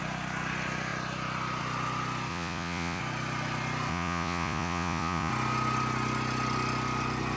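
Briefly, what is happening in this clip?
Westinghouse WGen9500 portable generator's single-cylinder gas engine on a cold first start.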